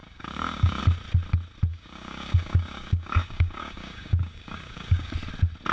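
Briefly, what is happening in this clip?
Dirt bike engine revving up and down in repeated bursts, mixed with sharp clattering knocks and scraping, as the bike struggles in loose dirt.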